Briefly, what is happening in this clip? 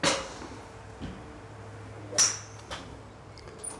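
Golf clubs striking balls off driving-range mats.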